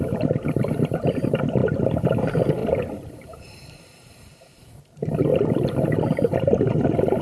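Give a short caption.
Scuba diver breathing through a regulator underwater.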